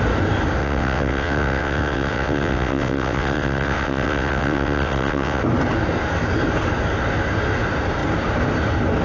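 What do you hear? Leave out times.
JR East E531 series electric multiple unit running at speed, heard from inside the leading car: a steady rumble of wheels on rail with occasional faint clicks from rail joints.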